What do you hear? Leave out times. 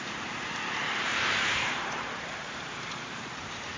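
Road traffic passing on a bridge: several vehicles go by one after another over a steady background rush.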